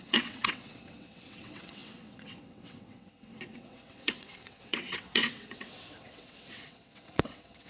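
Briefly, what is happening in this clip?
Hands handling and twisting electrical wires and fitting them to a fan regulator in a wooden box: irregular rustles, scrapes and sharp small clicks.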